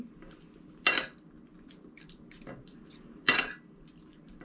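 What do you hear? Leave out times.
Spoon and fork clinking and scraping on a plate.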